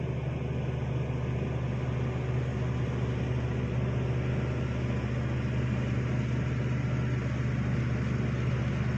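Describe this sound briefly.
Crawler bulldozer's diesel engine running steadily under load as the machine pushes through wet soil.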